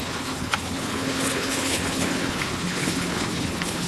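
A motor vehicle's engine humming steadily, its pitch dropping about halfway through.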